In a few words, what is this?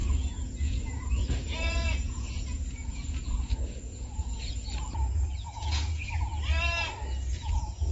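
animal call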